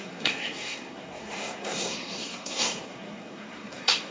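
Fingers working rice on a stainless steel plate and a steel spoon scraping in a steel bowl: rasping, rubbing scrapes with a few short clicks, the sharpest about four seconds in.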